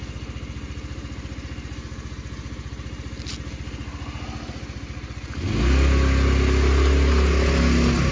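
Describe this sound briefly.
Motor vehicle engine running steadily at a low hum.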